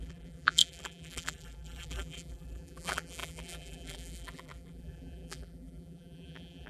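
Irregular clicks and rustles of cosmetic packaging being handled: plastic product tubes and a small cardboard box being moved about and lifted out of a cardboard subscription box. Two sharp clicks come about a second in.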